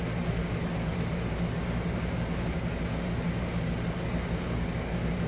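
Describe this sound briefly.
Magic Chef compact top-load washer in its spin cycle.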